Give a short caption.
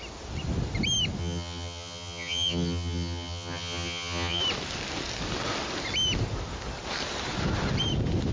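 A couple of Eurasian oystercatchers calling as they fly over: noisy, short, high piping calls, about a dozen of them at irregular intervals. Wind rumbles on the microphone underneath.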